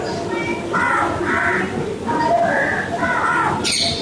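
Crows cawing repeatedly, several harsh calls a fraction of a second each, with a sharp click just before the end.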